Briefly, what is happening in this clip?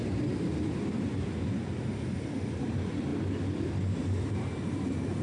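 Steady low rumbling background noise that wavers in strength, without any distinct pitched sound or sharp knock.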